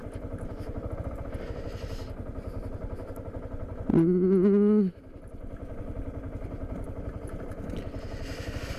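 Yamaha R15's single-cylinder engine running steadily as the motorcycle rides along a muddy dirt track. A person's brief drawn-out vocal sound about halfway through.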